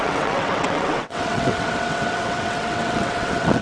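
Steady wind and engine noise on the deck of a ferry, with a steady hum in the middle stretch. The sound drops out suddenly twice, about a second in and again near the end.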